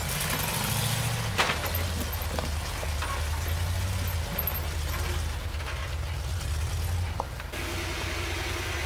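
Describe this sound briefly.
Engines of off-road 4x4s running at low speed while rock crawling over boulders, with small revs and the odd sharp knock or scrape of tyres and chassis on rock.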